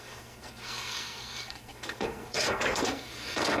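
Light knocks and clatter of a wooden crate being handled and shifted, beginning about two seconds in after a quiet stretch, in a few short clusters.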